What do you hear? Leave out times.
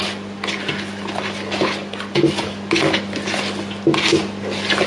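Silicone spatula stirring and scraping thick cookie dough (butter creamed with sugar and brown sugar, egg and vanilla) around a wooden bowl: soft, irregular squishing and scraping strokes over a faint steady low hum.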